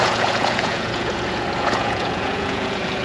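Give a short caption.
Boat engine running at low speed just after being started, with water gurgling and splashing along the hull as the boat pulls away.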